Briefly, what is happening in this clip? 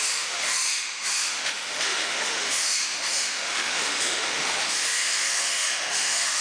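Paper cup forming machine running: a steady, dense mechanical clatter from its forming stations.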